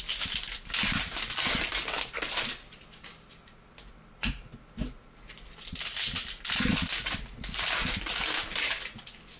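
Foil trading-card pack wrappers torn open and crinkled by hand, in two stretches of rustling with a couple of light clicks between.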